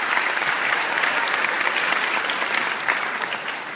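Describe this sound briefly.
Audience applauding.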